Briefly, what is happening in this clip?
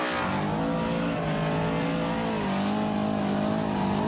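2024 Ford Mustang drifting: the engine revs hard, its pitch rising and falling again and again with the throttle, while the tyres squeal and slide.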